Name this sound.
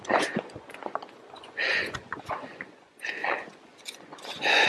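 breathing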